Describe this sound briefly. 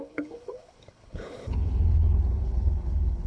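A diver breathing underwater, heard from under the surface: two long bursts of bubbly, gurgling exhalation, with shorter bursts before and after.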